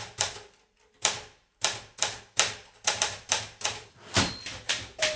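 Manual typewriter typing: type bars striking the paper in an uneven run of sharp clacks, a few a second with short pauses between. A little past four seconds comes a louder strike with a brief high ring, and near the end a steady tone comes in under the typing.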